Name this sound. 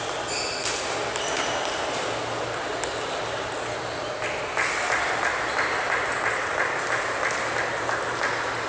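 table tennis ball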